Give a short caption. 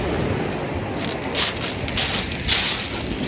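Crackling handling noise on a phone microphone and crunching beach shingle underfoot.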